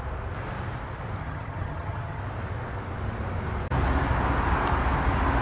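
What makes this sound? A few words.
background noise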